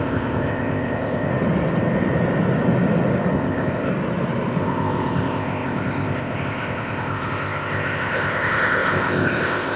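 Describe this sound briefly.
Boeing 737-800 jet engines, CFM56 turbofans, on landing approach: a low rumble with a whine that grows louder as the airliner comes in and passes, the whine sliding down in pitch as it goes by.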